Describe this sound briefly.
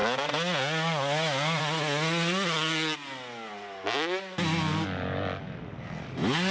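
Honda CR250 single-cylinder two-stroke dirt bike engine ridden hard.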